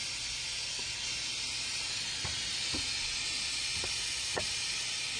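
Steam hissing steadily out of a steam radiator's vent valve, which is leaking and defective. A few faint clicks are heard, with one sharper tick near the end.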